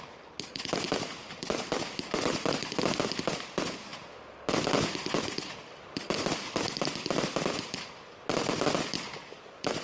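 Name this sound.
firework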